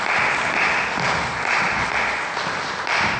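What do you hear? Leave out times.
Audience applause.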